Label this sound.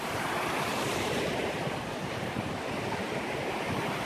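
lake waves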